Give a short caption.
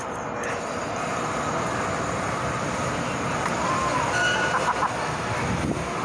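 Street traffic noise from passing vehicles.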